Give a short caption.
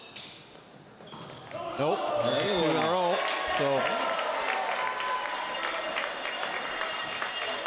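Volleyball being served and played, with a few sharp ball hits.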